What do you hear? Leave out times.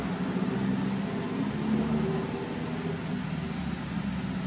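Honda K20A 2.0-litre inline-four running through a Mugen titanium exhaust.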